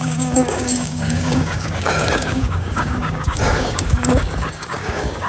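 Steady rhythmic panting, with scattered footfalls and snaps on the forest floor.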